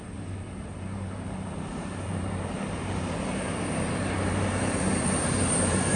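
Class 220/221 Voyager diesel multiple unit approaching. The drone of its underfloor diesel engines grows steadily louder, with rising rumble and rail noise.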